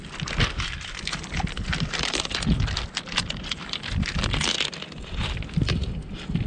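Small river pebbles crunching and clicking under footsteps in sandals, with a cast net scraping over the stones: an irregular run of small clicks and scrapes.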